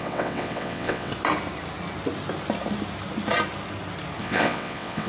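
Boiled potato chunks being squeezed and crumbled by hand against a metal plate: soft squishing with a few scattered light clicks and knocks, the sharpest about a second in.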